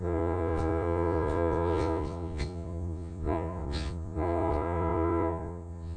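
Multi-tone air horn of an approaching diesel locomotive, FL9 2026 leading an excursion train, sounding a long blast, a short toot and another long blast: the close of the long-long-short-long grade-crossing signal.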